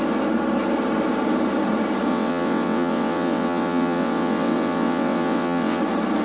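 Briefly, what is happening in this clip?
Case SV280 skid steer's diesel engine running steadily under load while a hydraulic auger drive turns a tree planer bit down into a tree stump.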